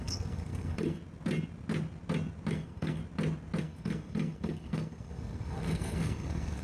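A run of about eleven sharp, evenly spaced knocks, between two and three a second, over a steady low background rumble.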